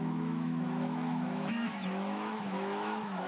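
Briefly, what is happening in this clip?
A car doing a burnout: the engine is held at high revs while the spinning rear tyres squeal and smoke.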